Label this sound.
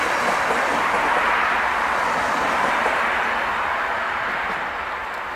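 train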